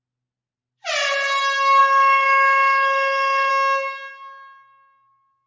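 Air horn sounding one long steady blast in an enclosed hall. It starts about a second in, holds for about three seconds, then dies away over the next second or so.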